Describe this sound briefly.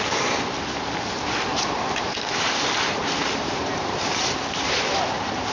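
Footsteps and trekking poles in dry fallen leaves on a steep uphill climb: uneven rustling bursts with a few sharp taps of the pole tips.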